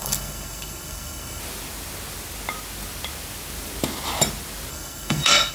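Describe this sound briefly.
Small metal Vaseline Lip Therapy tin and a plastic spatula being handled: scattered light clicks and taps.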